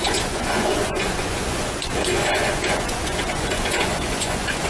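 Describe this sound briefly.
Lock pick raking across the pins of a pin-tumbler lock held under a tension wrench: a run of light, irregular metal clicks and scrapes.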